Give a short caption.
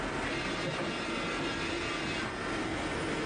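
Hardinge Bridgeport VMC 760 XP3 vertical machining centre running under power with its table traversing: a steady mechanical whine holding a couple of even tones.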